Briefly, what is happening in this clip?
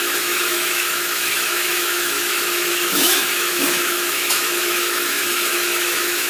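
Vertical milling machine reboring a motorcycle cylinder: the spindle runs steadily with a constant hum and a hiss of the boring bar cutting metal, with occasional sharp clicks.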